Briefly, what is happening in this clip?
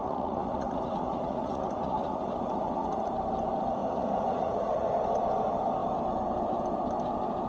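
Homemade 5-inch-gauge ride-on model of a MaK 1200 diesel locomotive running along the track: a steady drive and rolling noise from the locomotive and its wheels on the rails, with a few light clicks now and then.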